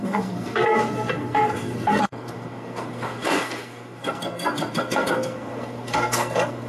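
Metal spoon and kitchen utensils clinking against a frying pan, muffin tins and a mixing bowl: a run of separate clinks and knocks, some with a short metallic ring, broken off abruptly about a third of the way in before more clinks follow.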